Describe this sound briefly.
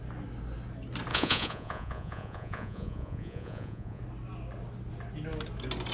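Silver-plated spoons and forks clinking against each other as they are picked through in a box of loose flatware.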